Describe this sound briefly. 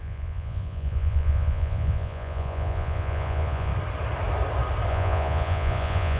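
Diesel express train approaching: the engine and running noise grow steadily louder as it draws near, with a low rumble underneath.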